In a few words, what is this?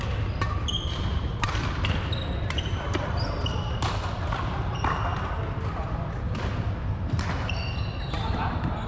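badminton play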